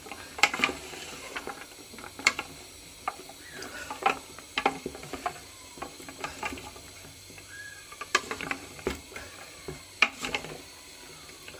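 Goat trotters being stirred in masala in a metal pressure cooker: irregular clacks and knocks of the bony pieces against each other and the pot.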